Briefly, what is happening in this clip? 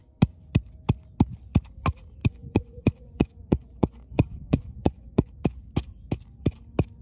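Wooden pestle pounding dried red chilies and garlic in a wooden mortar.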